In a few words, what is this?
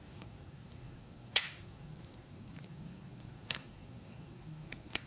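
stylus handling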